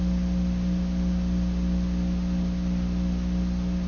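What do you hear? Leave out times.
Steady electrical hum: one low, unchanging buzz-like tone with fainter higher overtones and a low rumble beneath it.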